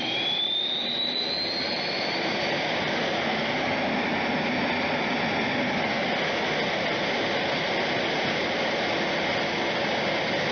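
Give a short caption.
Haas SL-40T CNC lathe spindle with its 15-inch three-jaw chuck finishing a spin-up.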